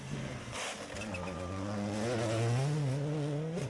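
World Rally Car engine accelerating hard out of a hairpin, its pitch climbing as it revs up and dropping at gear changes, with a brief crack about a second in.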